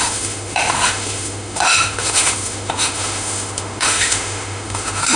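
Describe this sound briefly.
A spoon scraping a thick roasted besan-and-ghee mixture out of a steel kadhai into a ceramic bowl. There are a few sharp knocks of the spoon on the pan.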